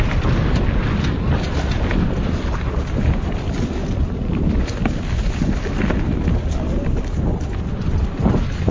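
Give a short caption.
Wind buffeting the microphone and a Giant Talon mountain bike's tyres rolling fast over a dirt, leaf-covered trail, with frequent knocks and rattles as the bike goes over bumps.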